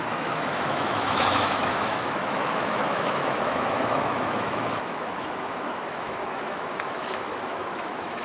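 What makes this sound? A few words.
traffic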